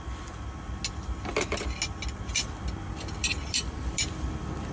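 Light clinks and clicks of tableware and shells on a dining table, in two short clusters about one and a half seconds in and around three and a half seconds in, over a low steady rumble.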